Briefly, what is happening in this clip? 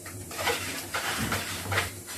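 Metal utensil stirring a liquid egg-and-milk custard mixture by hand in a plastic mixing bowl, with faint, irregular light clicks and scrapes against the bowl. A steady low hum runs underneath.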